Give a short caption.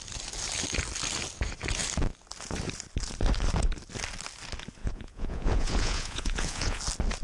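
Dry straw and thin plastic sheeting rustling and crinkling as a cat pushes through them, with irregular crackles and a few dull thumps from the body-mounted camera bumping and brushing against its fur.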